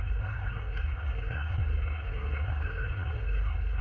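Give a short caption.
Yamaha YXZ1000R side-by-side's three-cylinder engine heard from inside the open cab, driven hard and revving up and down as it changes gear.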